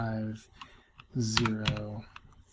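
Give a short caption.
Typing on a computer keyboard: short runs of key clicks as an IP address is entered.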